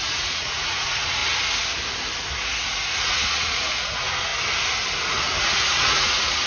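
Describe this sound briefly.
Steam locomotive Sir Nigel Gresley, an LNER A4 Pacific, hissing loudly as it releases steam.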